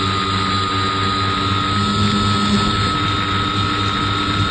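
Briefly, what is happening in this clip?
Foam-board RC plane's motor and propeller running steadily in flight, a constant high whine over a low hum, heard from the onboard camera with air rushing past.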